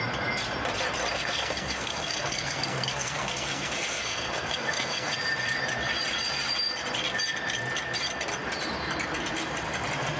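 Manchester Metrolink tram running slowly past at close range: a steady rumble of wheels on rail with many small clicks and rattles, and a faint high whine over it.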